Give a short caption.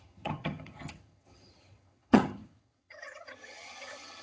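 A few clicks and knocks of tooling being handled.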